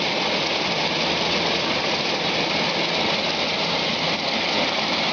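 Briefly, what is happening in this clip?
Peanut shelling machine running steadily while peanuts are fed into its hopper: a dense, even mechanical noise from the shelling drum and blower fan over a steady low hum.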